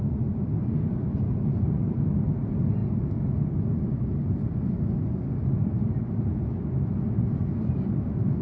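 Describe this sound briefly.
Steady, low cabin noise of an Airbus A330-300 airliner in flight, engine and airflow noise heard inside the cabin at a window seat.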